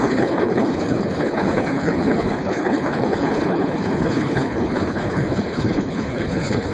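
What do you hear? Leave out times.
Freight cars of a long train rolling past at close range: a steady, continuous noise of steel wheels running on the rails.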